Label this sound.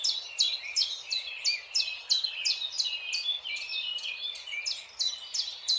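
bird bathing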